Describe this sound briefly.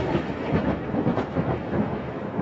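Thunder from a close lightning strike.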